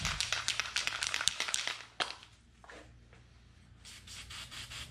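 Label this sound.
spray can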